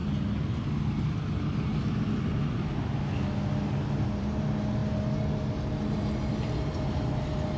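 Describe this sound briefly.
New Holland self-propelled forage harvester chopping standing corn for silage and blowing it into a truck-mounted forage box: a loud, steady engine and machine drone.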